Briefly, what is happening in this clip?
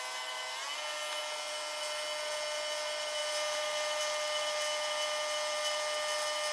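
CNC-converted PM-25MV benchtop mill's end mill cutting an aluminium soft jaw: a steady spindle whine under the cutting noise.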